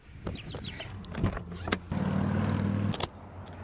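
Motor vehicle sounds: a few sharp clicks, then about a second of steady engine hum that cuts off suddenly.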